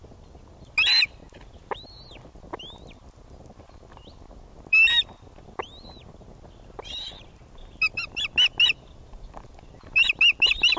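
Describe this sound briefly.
Ospreys calling at the nest.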